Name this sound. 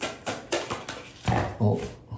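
playing cards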